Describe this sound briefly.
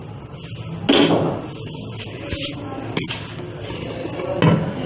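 Cookware knocking.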